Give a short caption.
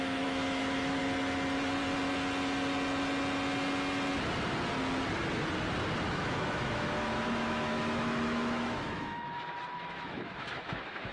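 Open-cockpit race car's engine heard from onboard, running hard at high revs with a steady high note that dips and picks up again a few times.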